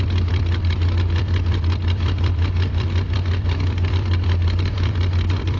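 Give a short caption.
350 small-block Chevy V8 with a Comp Cams Thumpr cam, running steadily at a raised speed of about 1,300 to 1,600 rpm.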